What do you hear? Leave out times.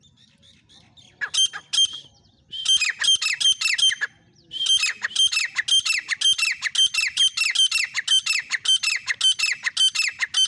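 Grey francolin calling.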